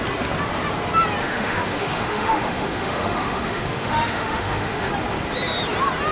City of Sunderland - The City of Sunderland
A short, general day-in-the-life summary of a bustling, excited, active afternoon in and around the City of Sunderland.
Sunderland, UK, 26 July 2014, 12:00